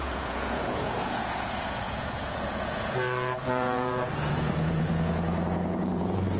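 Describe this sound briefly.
Heavy trucks driving past one after another on a wet road: diesel engines running and tyres hissing on the wet surface.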